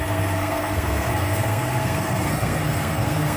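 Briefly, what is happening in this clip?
Shock absorber test stand running, stroking a front Monroe CVSA adaptive damper from a BMW X3 G01 up and down with a steady, unevenly pulsing low hum. The damper under test has leaked its oil and gives very little resistance.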